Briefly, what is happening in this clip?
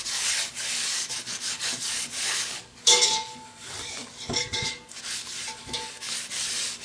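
Oiled paper towel rubbing over the cast iron of a Dutch oven in quick repeated wiping strokes, seasoning the pot. A few light knocks come in between.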